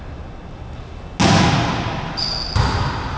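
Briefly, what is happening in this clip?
Volleyball being struck in an echoing gymnasium.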